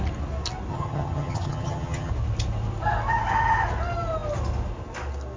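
A rooster crows once, a call of about a second and a half whose pitch falls away at the end. Scattered soft mouth clicks from chewing and a steady low hum run underneath.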